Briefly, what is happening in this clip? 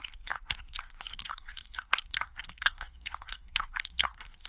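Two hairless cats licking a longhaired cat's wet fur.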